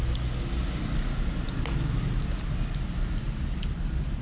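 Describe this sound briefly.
Steady low background rumble, typical of nearby motor traffic, with scattered sharp light clicks from bamboo chopsticks working the rice and wrapping paper.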